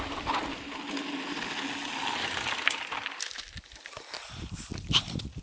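Mountain bike rolling down a gravel trail, its tyres crunching and the frame rattling over stones, with a steady hum as it coasts. About three and a half seconds in this gives way to quieter, irregular footsteps on a dirt track.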